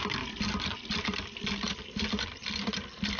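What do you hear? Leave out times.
Hand pump being worked, its handle and plunger clanking and knocking in a fast, rough rhythm while water gushes from the spout onto the concrete.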